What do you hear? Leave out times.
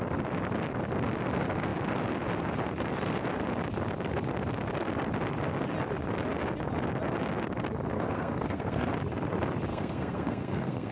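Sea surf breaking and washing up the sand, heard under steady wind noise on the microphone.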